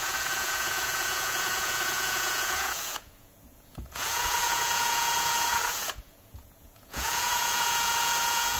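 Cordless drill running a 2 mm bit into a 3D-printed plastic charging adapter, in three runs with two short pauses between them. The motor's whine is higher in the first run and lower in the second and third.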